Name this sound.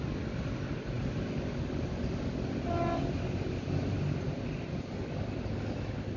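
horn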